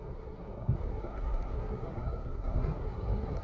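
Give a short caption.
Wind buffeting the microphone while riding an UNAGI Model One E350 electric scooter on asphalt, with steady rolling road noise underneath and a faint steady whine.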